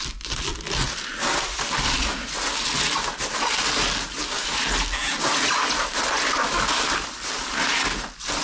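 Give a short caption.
Plastic stretch wrap crinkling and tearing as it is cut with a cleaver and pulled off a coiled bundle of mountain bike tyres.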